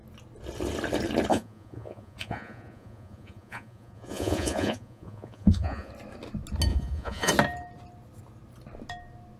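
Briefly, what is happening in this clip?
A man slurping instant ramen noodles.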